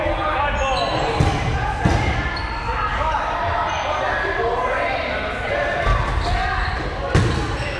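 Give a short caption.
Dodgeballs bouncing and smacking on a hardwood gym floor and walls: many sharp, irregular impacts that echo in the large hall, over players' shouting voices.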